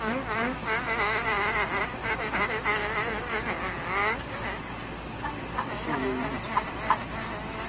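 An electric fish scaler buzzes as it is run over a fish, its pitch wavering rapidly up and down. It stops about four and a half seconds in, and a couple of light clicks follow.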